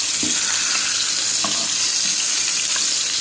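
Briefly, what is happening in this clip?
Hilsa fish steaks sizzling in hot oil in a frying pan.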